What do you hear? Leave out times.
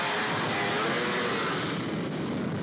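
Polaris snowmobile engine running at speed as it passes close by.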